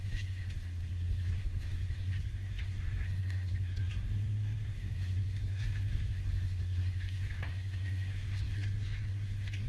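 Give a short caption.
Ford F-150 pickup's engine running steadily at low speed under light throttle, heard from inside the cab, with scattered light clicks and rattles over it.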